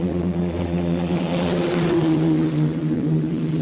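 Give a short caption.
Bass boat outboard motor running steadily under way, its steady drone mixed with rushing water and wind noise.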